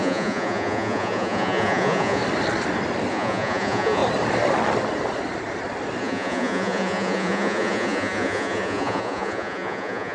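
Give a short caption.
Motorcade passing at speed.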